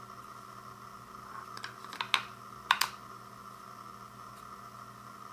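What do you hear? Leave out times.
Small plastic clicks from handling an onn wireless optical mouse while AAA batteries are pushed into its battery compartment.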